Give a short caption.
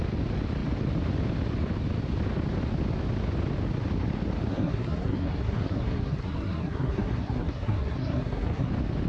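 Steady wind rush buffeting the microphone while riding a Yamaha Tracer 7 motorcycle, with its parallel-twin engine running underneath at an even pace.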